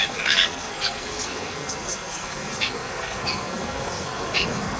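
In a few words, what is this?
bird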